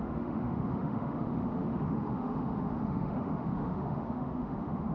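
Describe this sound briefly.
Steady background road traffic: a continuous wash of car and truck noise that swells and eases slightly but never stops.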